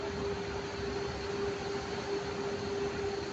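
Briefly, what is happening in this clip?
Street traffic on a flooded road: buses and cars driving through standing water, a steady wash of noise with a constant hum running under it.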